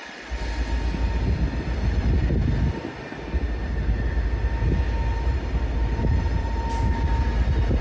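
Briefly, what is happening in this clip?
Freight train of autorack cars rolling past, wheels running on the rails with a steady thin squeal and a few dull knocks. A deep rumble underneath drops out suddenly a few times.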